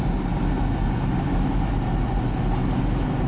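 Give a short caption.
Steady road noise of a car driving: a continuous low rumble of engine and tyres with traffic around, unchanging throughout.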